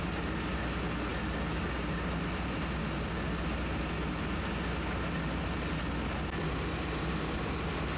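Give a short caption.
Motorised disinfectant sprayer running steadily at a loud, even level.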